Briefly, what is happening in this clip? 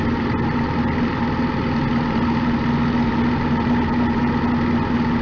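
Motorcycle engine running steadily at cruising speed, heard from on the bike over wind and road noise.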